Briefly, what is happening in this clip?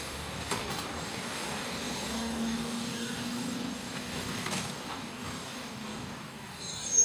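Garbage truck running, a steady low engine rumble heard from down the street.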